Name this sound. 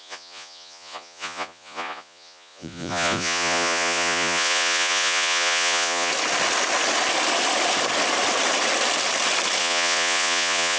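water pipe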